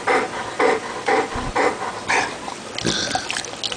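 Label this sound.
dog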